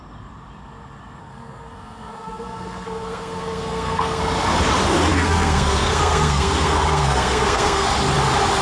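Two coupled CrossCountry Class 220 Voyager diesel-electric trains approaching and passing at speed, engine hum and wheel-on-rail noise growing steadily louder. A tone drops in pitch as the front goes by about four and a half to five and a half seconds in, and the train then runs past steadily.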